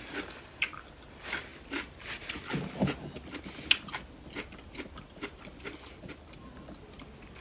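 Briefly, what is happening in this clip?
Close-miked chewing of fresh cucumber, with many short crisp crunches.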